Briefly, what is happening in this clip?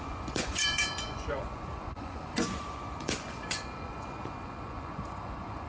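Cricket bat striking balls fed by a bowling machine.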